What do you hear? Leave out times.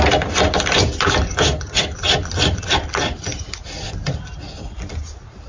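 A braided washing-machine hose's coupling being handled and screwed onto the cold-side flush valve of a Rinnai tankless water heater.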